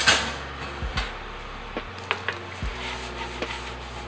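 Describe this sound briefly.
Irregular knocks and clatter of metal and wood as an oven is loaded, with baguettes slid in on a wooden board.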